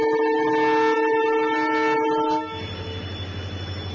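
Multi-tone air horn of a passing Indian Railways WDG-4D diesel locomotive, loud and held on one steady chord, cutting off a little under three seconds in. The locomotives' low running rumble carries on after it.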